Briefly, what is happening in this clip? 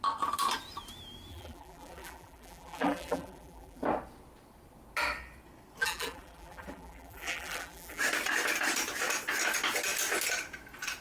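Dishes and cutlery clinking.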